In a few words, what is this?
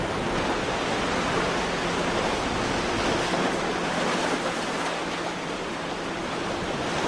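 surf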